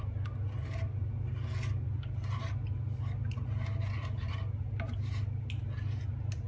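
Wooden spatula stirring a thin, unheated custard mix in a speckled nonstick frying pan, scraping across the pan bottom in repeated strokes, roughly one or two a second. A steady low hum runs underneath.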